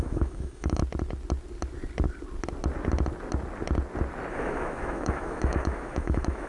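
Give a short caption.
Bicycle rattling over rough, patched tarmac: irregular sharp clicks and knocks, with a steady low rumble of tyre and wind noise underneath.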